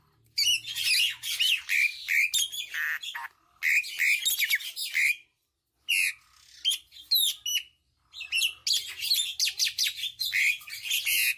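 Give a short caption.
Asian pied starling (jalak suren) singing in bursts of quick chirps, whistles and harsh squawky notes.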